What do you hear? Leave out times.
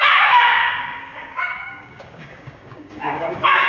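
Small dog barking and yapping excitedly in rapid high-pitched runs with short breaks, while running an agility course.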